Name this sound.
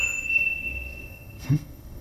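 ding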